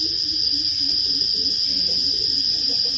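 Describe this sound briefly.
Insects droning: one steady, unbroken high-pitched note.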